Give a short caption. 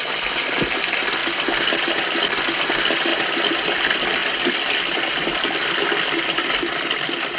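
Water running from a bathtub's mixer tap into the tub.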